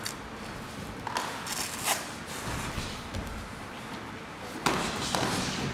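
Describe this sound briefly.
Gloved punches and kicks landing during a kickboxing bout: several sudden thuds at irregular intervals, echoing in a large sports hall.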